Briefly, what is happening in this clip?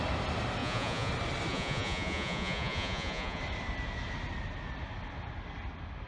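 Boeing 747 Dreamlifter's four turbofan engines on landing approach, flying past low with landing gear down.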